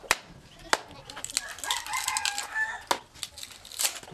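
A hand-forged axe knocks into a dry stick on a wooden chopping block, four sharp knocks as the stick is split. A rooster crows about two seconds in.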